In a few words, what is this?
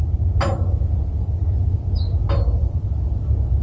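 knocking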